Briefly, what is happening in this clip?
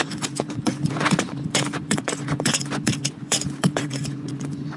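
Packed snow crunching and scraping as it is chopped and dug with a hand tool.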